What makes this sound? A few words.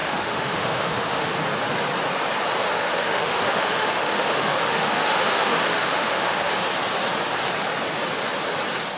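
ocean waves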